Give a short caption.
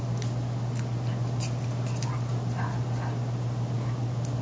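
Steady low hum with scattered faint clicks and taps from hands tapping and brushing together while signing.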